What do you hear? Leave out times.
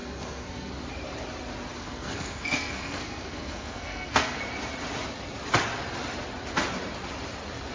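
Frozen-chicken conveyor and weighing line running: a steady machine hum with irregular sharp knocks and clatters, a couple of them louder, noisier bursts.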